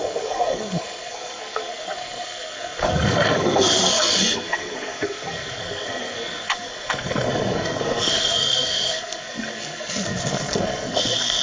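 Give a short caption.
Scuba diver breathing through a regulator underwater.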